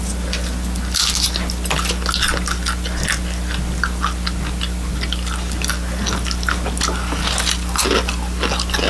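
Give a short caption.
Biting and chewing crunchy fried wontons (crab rangoon), with scattered crisp crackles.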